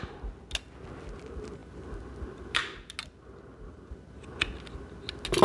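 Scissors snipping the bracelet's beading string, with small clicks of handling the metal clasp and beads. Several sharp snips and clicks are spread through, the loudest near the end.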